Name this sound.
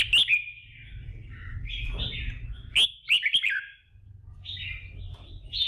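bulbul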